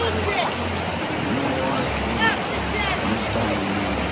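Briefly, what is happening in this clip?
River water rushing steadily past rocks, with people laughing and calling out over it.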